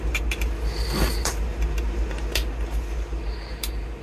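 Light, scattered plastic clicks and taps from handling a Korg NTS-3 Kaoss Pad and turning its knobs, about half a dozen in four seconds, over a steady low hum.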